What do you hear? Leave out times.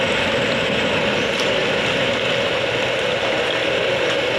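Steady wash of moving water around people standing in a pond, with a faint steady hum underneath and a few small splashes.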